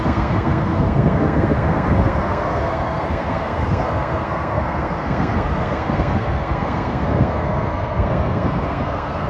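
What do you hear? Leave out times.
Diesel engine of a hi-rail semi truck running steadily as it moves a hopper car along the track, growing gradually fainter as it pulls away.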